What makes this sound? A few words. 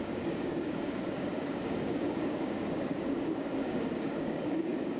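steam train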